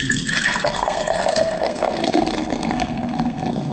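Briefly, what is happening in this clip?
Beer being poured from a can into a glass.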